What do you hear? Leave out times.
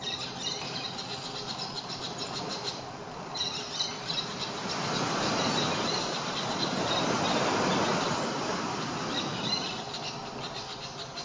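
Birds chirping in short bursts of quick, high, repeated notes over an outdoor background.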